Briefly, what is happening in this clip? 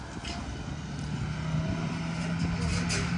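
Pit-lane ambience.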